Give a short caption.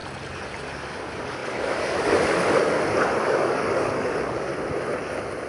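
Waves washing and breaking on a rocky shore.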